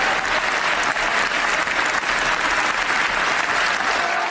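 Sustained applause from a large crowd of MPs, dense hand-clapping with faint voices mixed in. It fades out at the very end.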